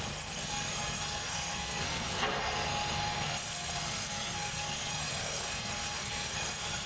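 Sawmill head saw cutting lengthwise through a log fed on a log carriage: a loud, steady sawing din with a constant whine, briefly harsher about two and a half seconds in.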